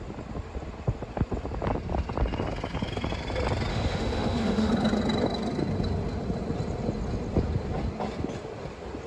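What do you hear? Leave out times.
Passenger express train running, heard from an open coach doorway as it pulls out and gathers speed: a steady rumble of wheels with repeated clatter over rail joints and points, and air rushing past.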